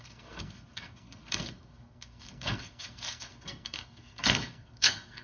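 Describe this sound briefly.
Metal clanks, knocks and scrapes as the inside of a Weber SmokeFire pellet grill is cleaned out, irregular and sharp.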